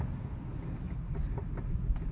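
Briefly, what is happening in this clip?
New oil filter being handled and knocked lightly against metal parts as it is worked up into place under the engine.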